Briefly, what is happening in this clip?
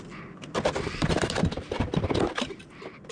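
Box cutter knife blade scraping and cutting through balsa and plywood in a model airplane fuselage, irregular scratching strokes with scattered clicks. The strokes grow louder.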